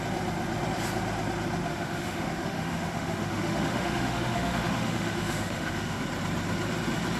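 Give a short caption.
Truck engine running steadily and loudly.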